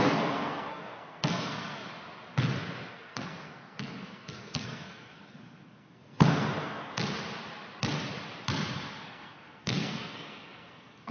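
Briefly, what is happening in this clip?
A basketball bouncing on a hardwood gym floor: a string of sharp thuds, each echoing in the large hall. In several runs the bounces come closer and closer together as the loose ball settles.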